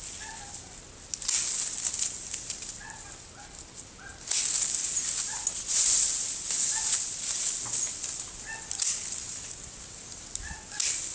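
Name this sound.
pruning shears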